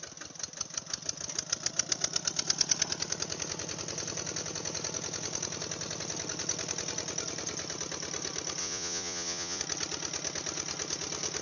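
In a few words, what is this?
rc tractor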